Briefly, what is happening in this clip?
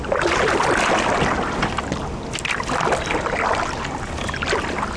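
Canoe paddle strokes in calm floodwater at irregular intervals, with splashes, drips and a few sharp knocks, over a steady low rumble.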